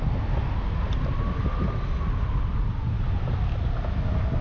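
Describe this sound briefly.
Wind rumbling on the microphone with road noise of a moving ride, and a faint tone that slowly falls and rises.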